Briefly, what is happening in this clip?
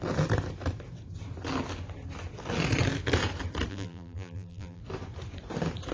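Self-adhesive cohesive bandage being pulled off its roll and wrapped around a dog's splinted leg, in irregular crackling, tearing pulls.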